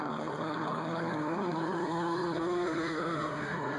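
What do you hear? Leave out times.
Turbocharged 2.4-litre four-cylinder of a big-turbo Dodge Neon SRT-4, heard from inside its cabin, accelerating at full throttle through the gears.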